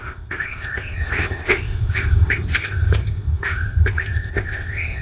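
A white duckling peeps many times in short, high calls as it feeds, with sharp clicks of its bill knocking against the food plate and the steel water bowl.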